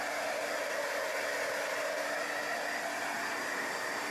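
Handheld hot-air drying tool blowing steadily, a constant rushing hiss with a faint hum, as it dries freshly applied chalk paste on a chalkboard.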